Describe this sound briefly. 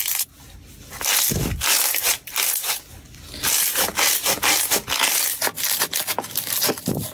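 Slime being squeezed and pulled by hand: scattered sticky clicks and small pops.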